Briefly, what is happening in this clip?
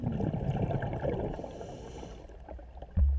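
Scuba diver breathing through a regulator underwater.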